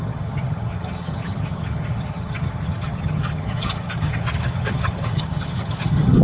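A brindle dog running up close and panting, with scattered light clicks as it nears. Near the end come two loud low thumps as the camera is jostled.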